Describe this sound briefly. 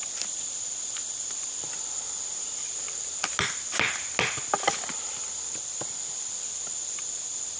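A wooden baton hammering the spine of a 1075 carbon-steel bushcraft knife to drive it through pignut hickory.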